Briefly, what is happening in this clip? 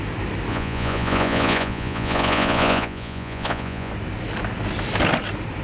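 Handling noise from a plastic 1:18-scale toy armoured vehicle being touched and turned by hand: irregular scrapes and light knocks over a steady low hum.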